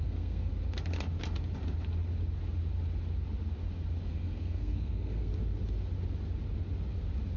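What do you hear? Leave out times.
Low, steady rumble of a car's engine and tyres heard from inside the cabin, driving on a wet road in rain.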